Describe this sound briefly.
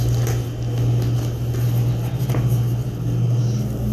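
A steady low hum, with a couple of faint taps from paper cards being handled.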